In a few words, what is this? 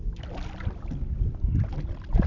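water splashing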